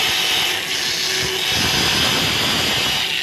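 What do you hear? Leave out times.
Bandsaw running and cutting through a stack of plywood along a curved line, a steady loud whir and rasp that eases off briefly a few times as the cut goes on.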